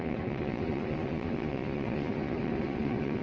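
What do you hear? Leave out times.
Diesel locomotive GA8 5557's engine running steadily close by, a constant hum with strong steady tones.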